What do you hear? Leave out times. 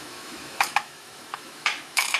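Small brass lock pins from a CISA rim cylinder's plug clinking as they are tipped out into the slots of a pin tray, with the plug tapping against the tray.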